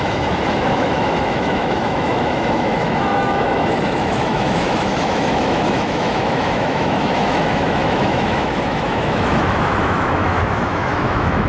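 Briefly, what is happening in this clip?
Loaded freight train rolling past close by.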